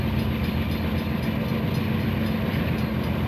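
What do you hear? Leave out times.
Diesel freight locomotives running under power as they lead a train in, their engines a steady low rumble.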